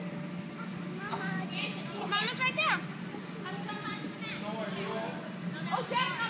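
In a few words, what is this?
children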